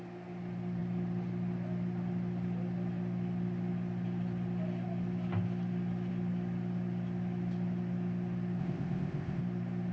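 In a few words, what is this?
microwave oven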